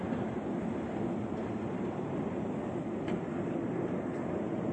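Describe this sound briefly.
Metro escalator running: a steady mechanical rumble and hum from the moving steps and drive.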